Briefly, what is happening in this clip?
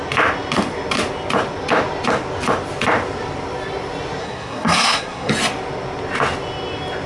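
Chef's knife dicing a green bell pepper on a wooden cutting board.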